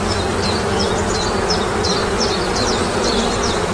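Honeybees buzzing in an open hive while a brood frame is lifted out: a steady hum of many bees.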